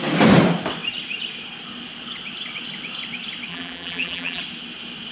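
Week-old baby chicks peeping steadily in a brooder tub, many short high peeps a second, with a single loud thump under half a second in.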